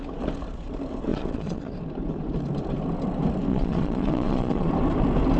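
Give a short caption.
Mountain bike rolling along trail and wooden boardwalk: a steady hum and rattle from the tyres and bike that swells and fades with speed.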